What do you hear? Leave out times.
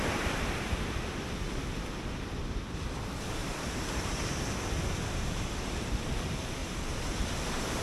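North Sea surf breaking on a sandy beach, rising and falling in slow surges, with wind buffeting the microphone in a low rumble.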